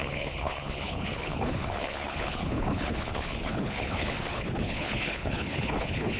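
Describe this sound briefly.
Air ambulance helicopter running on the ground, a steady engine drone with a high whine.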